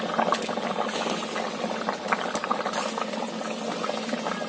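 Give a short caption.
Fish curry boiling hard in a steel pan over a wood fire.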